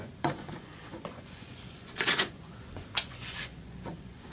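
A few scattered light clicks and taps of a plastic cup and a permanent marker being handled on an upturned plastic bucket, the loudest about two seconds in.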